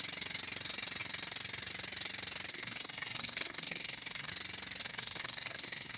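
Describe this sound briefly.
Boat engine running steadily and loudly under way, with the rush of water and wind over it.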